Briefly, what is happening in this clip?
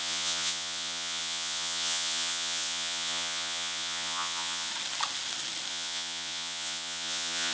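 Eggplant pieces sizzling and crackling in vegetable oil in a frying pan.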